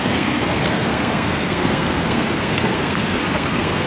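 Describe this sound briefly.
Steady rain, an even hiss with a few light ticks of single drops.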